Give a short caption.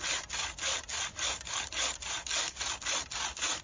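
Homemade frame bucksaw with a hemlock-stick frame cutting through a log.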